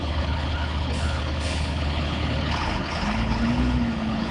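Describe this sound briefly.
Caterpillar 3126 inline-six turbo diesel of a Sterling L7501 dump truck running.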